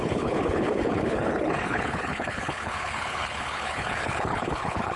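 Motorbike running along a road while its passengers ride, the engine mixed with steady wind noise buffeting the phone's microphone.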